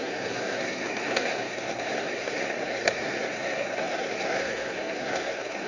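Honda C90 Cub's small single-cylinder four-stroke engine running steadily while the bike rides over a rough stony track, with rattling and a few sharp knocks from the stones.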